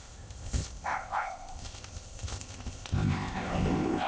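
Bonfire of dead leaves crackling with a few sharp pops, along with low thumps a little after three seconds and a faint voice about a second in.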